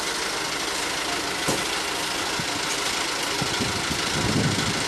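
Large truck engine running steadily at idle, with a few knocks and thumps about a third of the way in and again near the end.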